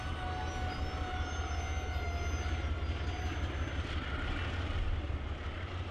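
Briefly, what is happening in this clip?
General Electric DX-class diesel-electric locomotives passing at the head of a freight train, with a steady low engine rumble. Thin, high wheel squeals fade in and out over the rumble.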